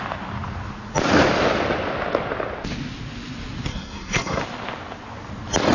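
Small bomb-tube firework firing two shots: each leaves the tube with a sharp bang and a shower of sparks, then bursts in the sky with another loud bang about a second and a half later, the burst trailing off over about a second. Four bangs in all.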